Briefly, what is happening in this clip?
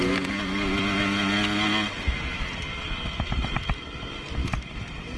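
Husqvarna TC125 two-stroke motocross bike being ridden hard on dirt, its revs climbing and dropping again and again as it accelerates and shifts, with wind rushing over the microphone.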